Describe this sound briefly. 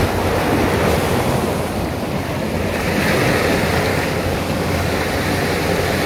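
Small sea waves washing onto a sandy beach.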